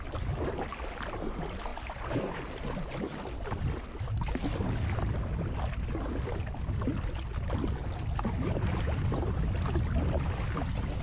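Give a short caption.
Kayak paddle strokes dipping and splashing in the water.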